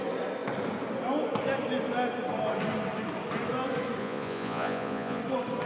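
Basketballs bouncing on a gym floor, a string of irregular thuds, under a steady hubbub of overlapping voices.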